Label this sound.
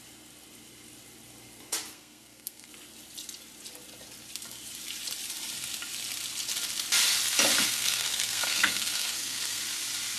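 frying food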